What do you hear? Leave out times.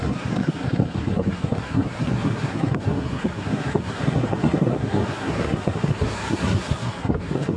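A moving vehicle's ride noise: a loud, choppy low rumble of engine and road noise mixed with wind buffeting the microphone.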